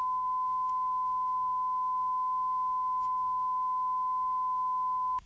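A steady 1,000 Hz reference tone from a stereo test and calibration tape, played back on a Sony TC-350 reel-to-reel deck. It is recorded 12 decibels below normal level, as the reference for calibrating a level meter. It starts a fraction of half a second in and stops cleanly about five seconds later, leaving faint tape hiss.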